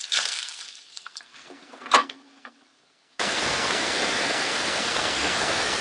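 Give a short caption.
Water poured from bamboo tubes into a ground inlet, splashing as it runs through a pipe and falls into a plastered pit pool. There are several separate pours with a sharp knock or two.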